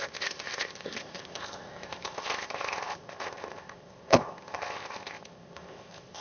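Plastic grocery bags and packaging crinkling, with light knocks as groceries are handled at a checkout. There is one sharp click about halfway through, and a steady tone starts near the end.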